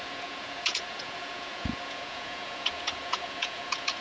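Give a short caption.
Computer keyboard keys clicking at an uneven typing pace, single taps and quick pairs.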